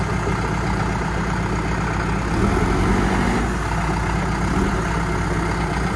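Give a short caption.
Caterpillar 420E backhoe loader's diesel engine running at a steady idle, swelling briefly in level several times.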